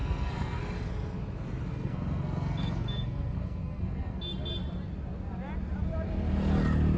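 Steady low rumble of a car rolling slowly through traffic, heard from inside the cabin, with voices in the background.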